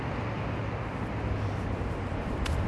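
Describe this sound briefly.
Steady outdoor background of distant city traffic, a low rumble.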